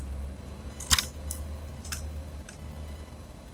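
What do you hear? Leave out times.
Sharp taps and clicks of small birds, a Eurasian tree sparrow and a great tit, pecking seed and landing on a wooden platform feeder.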